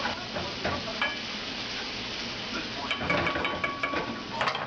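Onion and celery sizzling in a frying pan, with metal clinks and taps against the pan; a quick run of ringing clinks about three seconds in.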